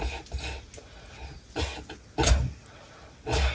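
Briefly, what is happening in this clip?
A man's low grunts and heavy breaths in a string of short bursts.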